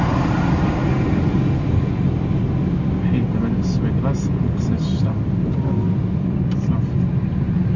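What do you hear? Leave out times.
Steady engine and road noise heard from inside a small petrol car driving in city traffic.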